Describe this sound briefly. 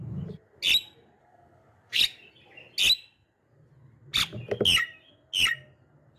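Javan myna calling: a string of sharp, harsh notes and clicks at irregular spacing.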